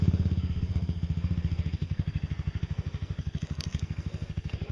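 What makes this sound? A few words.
ATV engine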